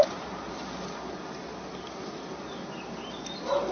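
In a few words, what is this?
chicken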